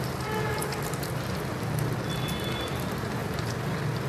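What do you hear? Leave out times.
Egg-coated paratha and spilled beaten egg frying in ghee on a hot tawa: a steady sizzle with light crackling.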